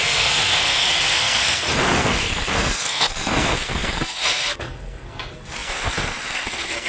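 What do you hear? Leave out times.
Electric angle grinder cutting and grinding a steel motorcycle brake disc, running in long stretches.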